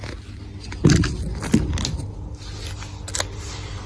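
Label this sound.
cardboard rubbing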